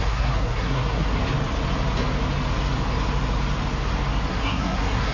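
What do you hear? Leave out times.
Fire truck's engine running steadily while a hose pours water into its tank through the open top hatch, the water churning in the tank.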